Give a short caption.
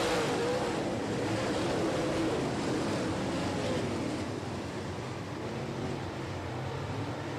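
A pack of dirt-track super late model race cars at racing speed, their V8 engines running hard with pitch rising and falling as they go through the corners.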